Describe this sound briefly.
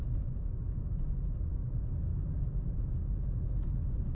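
A car being driven along a road, its tyre and engine noise a steady low rumble.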